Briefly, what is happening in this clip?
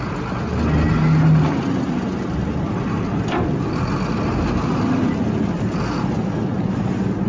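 Howo three-axle dump truck's diesel engine running at raised, steady revs while the bed is tipped and the load of sand pours out.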